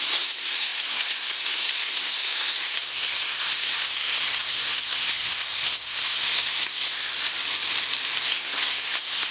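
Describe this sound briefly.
Sliced onions frying in hot oil in a pan: a steady sizzle.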